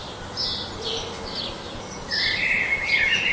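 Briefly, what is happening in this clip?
Small birds chirping.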